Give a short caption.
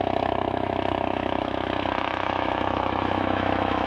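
Eurocopter EC155 (Airbus H155) twin-turbine helicopter approaching and coming overhead.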